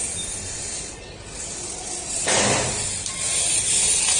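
Aerosol spray-paint can hissing as paint is sprayed in spurts. About halfway through there is a short, loud burst, and the hiss is steadier and louder near the end.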